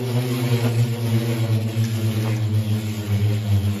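Two Beyblade X tops, a yellow Shark Edge and a Knight Lance, spinning on a clear plastic stadium floor, giving a steady whirring hum with a few faint clicks.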